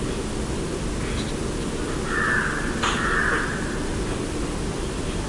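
Steady low background hum, with a harsh, rasping sound of about a second and a half, about two and a half seconds in, and a sharp click in the middle of it.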